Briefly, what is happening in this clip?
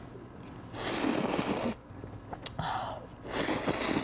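Jjamppong noodles slurped off chopsticks in three loud sucks.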